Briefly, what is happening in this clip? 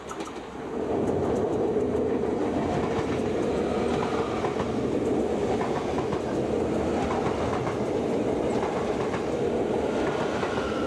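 NS double-deck electric passenger train passing close at speed.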